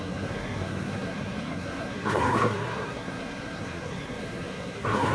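CNC router's stepper motors driving the gantry in two short jog moves, each about half a second, over a steady low background hum.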